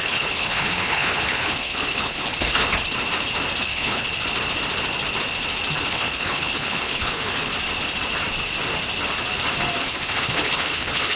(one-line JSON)
{"title": "Fayette County, TX, USA - Sprinklers & Insects", "date": "2015-06-22 09:00:00", "description": "Recorded during early summer on a humid night in Ledbetter, TX. While I was recording the remnants of rain and the growing chorus of insects, a sprinkler system turned on. Recorded with a Marantz PMD 661 and a stereo pair of DPA 4060's.", "latitude": "30.13", "longitude": "-96.82", "altitude": "136", "timezone": "America/Chicago"}